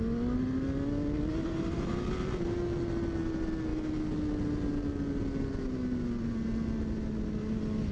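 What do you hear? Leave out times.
Sport bike engine running at cruising revs under heavy wind noise.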